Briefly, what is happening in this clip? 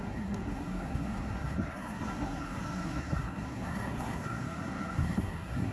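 A small handheld power tool, used for trimming a cow's hoof, runs at high speed with a high-pitched whir.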